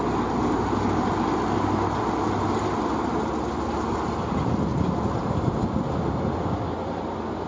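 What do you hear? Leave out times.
Nissan Diesel Big Thumb semi-trailer truck's diesel engine pulling away and running under load, with tyre and road noise.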